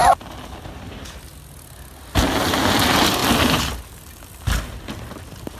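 Mountain bike tyres rolling and scrubbing over a dirt berm as the rider passes close by: about a second and a half of gritty noise midway. A brief chirp comes right at the start and a single click near the end.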